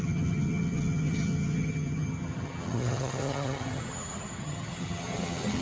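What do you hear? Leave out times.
Volkswagen Golf Mk2's engine running steadily through its exhaust, with a thin steady whine above the engine note.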